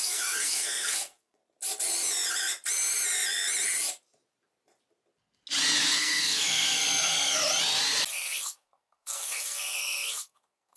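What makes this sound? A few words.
cordless drill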